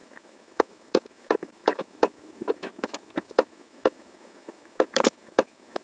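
Computer mouse button clicking: about fifteen sharp, faint clicks at irregular intervals, with a quick cluster about five seconds in.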